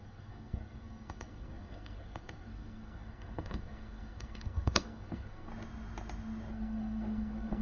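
Computer keyboard keystrokes and mouse clicks, scattered and irregular, with one sharper click about four and a half seconds in.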